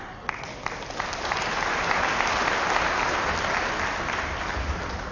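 Audience applauding: a few separate claps at first, swelling into full applause about two seconds in and easing off toward the end.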